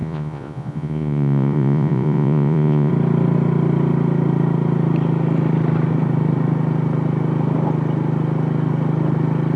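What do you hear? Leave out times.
Motorcycle engine running steadily while riding, heard from the bike.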